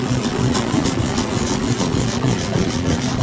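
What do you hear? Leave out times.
Wax crayon rubbing on paper in quick, repeated back-and-forth colouring strokes, faint, over a low steady hum.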